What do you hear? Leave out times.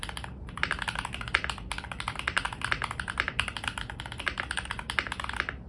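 Continuous typing on a modded DK68 mechanical keyboard with lubed MMD Holy Panda tactile switches, a foam-filled, tape-modded case and Cherry-profile keycaps.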